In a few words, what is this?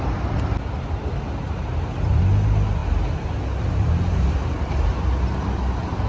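car engine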